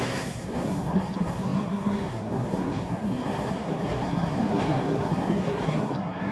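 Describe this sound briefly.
HO scale model trains running on the layout: a steady rumble of wheels rolling and clicking over the track.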